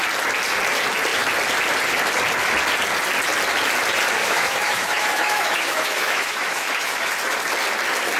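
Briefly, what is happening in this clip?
Audience applauding steadily through a curtain call.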